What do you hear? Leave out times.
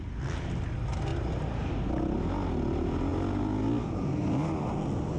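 Honda CRF450R single-cylinder four-stroke motocross engine heard onboard under hard riding, its pitch rising and falling over and over as the throttle is opened and closed through corners and jumps.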